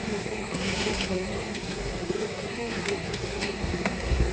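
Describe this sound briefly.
Paper banknotes rustling and flicking as they are counted out and handed over, in short scattered crackles over a steady low hum.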